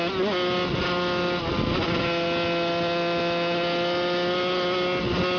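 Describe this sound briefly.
Yamaha TZ250 two-stroke V-twin race engine running hard at a nearly constant high pitch, heard onboard over wind noise.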